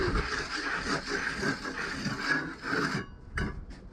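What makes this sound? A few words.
scraping tool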